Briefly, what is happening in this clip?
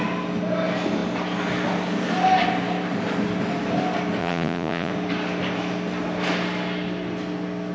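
Ice hockey play heard in a rink: sharp knocks and clacks of sticks, puck and boards, with short shouts from players, over a steady hum.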